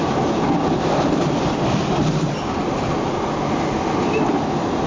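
Train running along the track, heard from its front cab: steady running noise of wheels on rail.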